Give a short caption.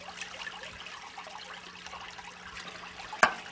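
Shallow creek water trickling and splashing as hands work in it at a pipe mouth.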